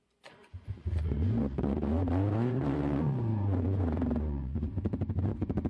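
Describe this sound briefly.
Honda B20Z 2.0-litre four-cylinder engine running roughly and misfiring.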